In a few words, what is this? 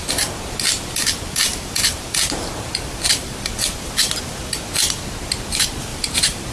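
ferro rod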